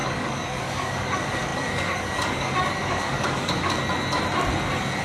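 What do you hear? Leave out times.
Corn chip production-line machinery running: a food extruder, sheet rollers and cutter driven by electric motors, giving a steady mechanical noise with a few constant high whines.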